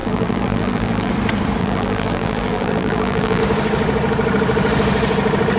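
Motorboat engine running steadily with a pulsing hum, growing slightly louder near the end.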